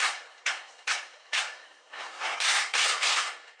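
Gas stove burner's spark igniter clicking in repeated snapping bursts, about two a second, with a denser run near the end: the burner is not lighting.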